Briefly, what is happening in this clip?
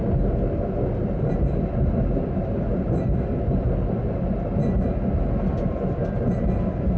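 Electric tram running on street track, heard from inside the car: the rumble of wheels on rails.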